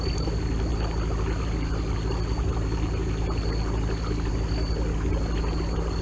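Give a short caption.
Watersnake T24 electric trolling motor running steadily, a low even hum with water churning around the propeller. A thin, wavering high whine sits above it.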